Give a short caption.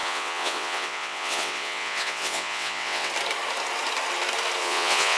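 TOMIX HO-gauge JR 115-1000 series electric train model running on its track, a steady rolling rattle with many small clicks from wheels and motor.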